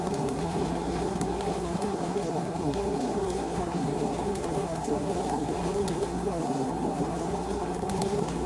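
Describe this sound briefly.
Shielded metal arc (stick) welding with a 1/8-inch 6013 electrode at 85 amps DCEP, running a straight bead along a butt joint in steel plate: a steady crackle and hiss from the arc over a steady hum.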